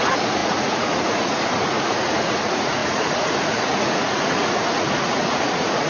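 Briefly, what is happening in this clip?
Steady rushing of a mountain stream's flowing water.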